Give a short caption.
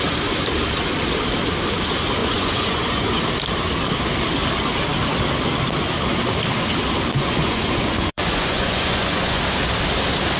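Steady rush of a small waterfall and fast mountain stream splashing over rocks.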